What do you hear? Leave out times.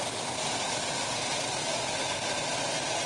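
Pellet burner running at full power, with the steady blowing rush of its combustion-air fan and flame.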